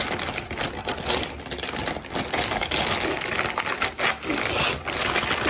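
Thin plastic courier mailer bag being torn open and crumpled by hand: dense, rapid crackling and rustling of the plastic.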